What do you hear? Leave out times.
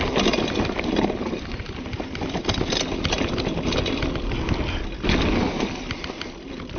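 Mountain bike riding down a dirt downhill trail: a rushing noise of tyres and air, with frequent clatters and rattles of the bike over rough ground.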